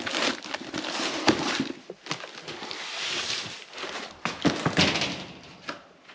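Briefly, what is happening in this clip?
Cardboard box being handled and shifted, with rustling and crinkling of cardboard and plastic packing and scattered knocks.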